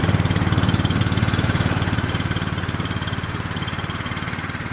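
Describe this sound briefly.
Small engine of a motorized ski-tow (motodog) running steadily.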